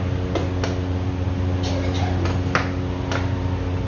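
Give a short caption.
Steady machine hum made of several fixed tones.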